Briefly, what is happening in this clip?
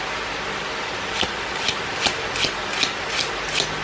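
A stack of Magic: The Gathering cards being flipped through one at a time, each card moved to the back with a short crisp snap.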